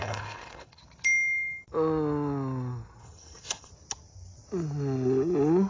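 Three drawn-out wordless vocal sounds, the last one wavering down and back up in pitch. A short bell-like ding comes about one and a half seconds in, and two sharp clicks come around three and a half seconds in.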